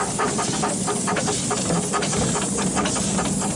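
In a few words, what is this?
steam locomotive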